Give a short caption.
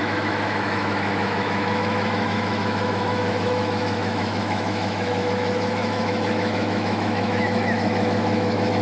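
HSV VS Clubsport's V8 engine idling steadily.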